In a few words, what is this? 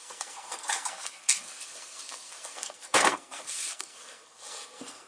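cardboard box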